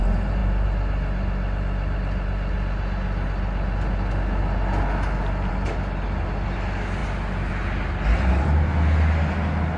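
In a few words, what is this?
excavator engine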